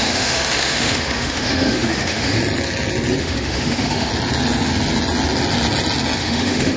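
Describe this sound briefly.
Vintage racing motorcycle engines running and revving, their pitch rising and falling.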